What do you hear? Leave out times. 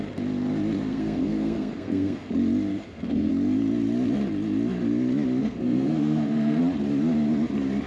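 Beta X-Trainer 300 two-stroke dirt-bike engine under way on a trail, its revs rising and falling constantly as the throttle is worked, with brief dips where it is rolled off.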